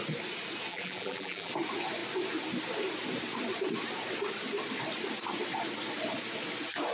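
Water running and trickling into fish-culture vats, a steady noise that grows a little louder near the end, with light footsteps on a cinder-block walkway.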